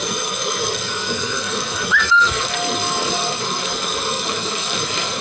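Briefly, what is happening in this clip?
Fish head frying in mustard oil in a kadai, a steady sizzle.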